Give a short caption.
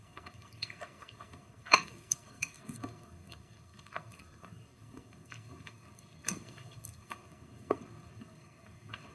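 A person eating pasta salad with a fork: quiet chewing with irregular sharp mouth smacks and clicks, over a faint steady hum.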